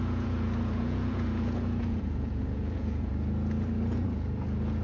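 Can-Am Outlander ATV's V-twin engine running steadily at trail-riding speed, the throttle easing off for a moment around the middle before picking up again.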